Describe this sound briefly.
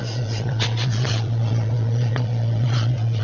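Steady low hum.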